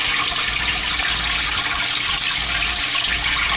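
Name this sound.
water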